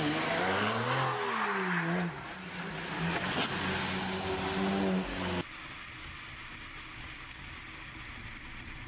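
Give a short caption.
A car engine revving hard.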